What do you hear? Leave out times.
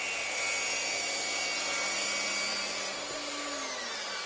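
Makita plunge track saw cutting plywood along its guide rail, with a small homemade battery-powered vacuum cleaner running as its dust extractor.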